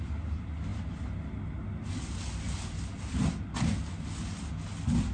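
Bedding rustling and pillows being plumped, with three soft thumps about three and a half, four and five seconds in, the one near four seconds the loudest, over a steady low hum.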